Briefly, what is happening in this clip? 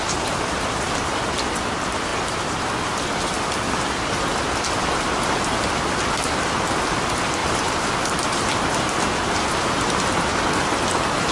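Steady rain falling: a dense, even hiss with scattered sharp drop ticks.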